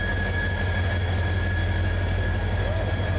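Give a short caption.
EMD diesel-electric locomotive of the GMU-30 class idling: a loud, steady deep engine hum with a steady high-pitched whine over it.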